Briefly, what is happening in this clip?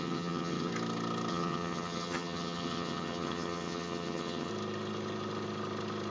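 Small electric motor driving a Marinov motor-generator rotor, running with a steady hum.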